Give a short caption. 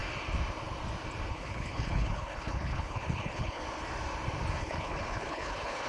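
Airliner engine noise, a steady rushing roar heard from beside the airfield, with wind gusting on the microphone underneath.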